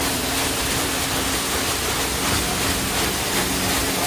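Paddlewheel of a paddlewheel boat churning water, a steady rush of splashing, over a constant low hum from the boat's machinery.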